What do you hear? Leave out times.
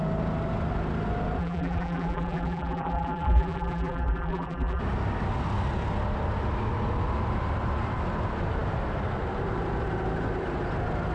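Sodi rental kart's four-stroke engine heard onboard at racing speed.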